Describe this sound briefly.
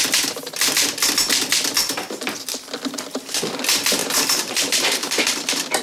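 Teleprinter clattering rapidly as it prints a message onto paper tape, with a steady hum underneath and a few brief pauses in the clatter.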